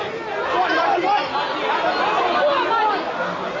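Several voices shouting and calling out at once during open play in a hurling match, heard throughout over a steady background hiss.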